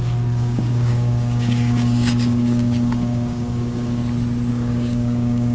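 ZP 19-station rotary tablet press running, its electric drive motor giving a steady low hum with a few faint clicks from the turret.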